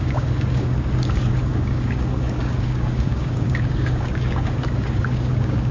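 Water lapping and trickling at a rocky shoreline, with small scattered drips and splashes, over a steady low hum.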